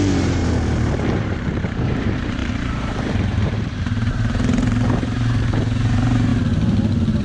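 Suzuki KingQuad 700 ATV's single-cylinder four-stroke engine running under changing throttle as it is ridden over rough sandy ground, with a few knocks and rattles from the bumps.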